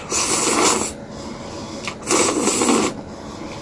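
Two long slurps of ramen noodles, coated in spicy tteokbokki sauce, drawn in through the lips from chopsticks; each lasts nearly a second, the first a moment in and the second about two seconds in.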